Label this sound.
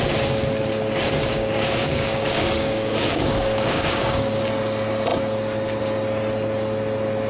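vacuum cleaner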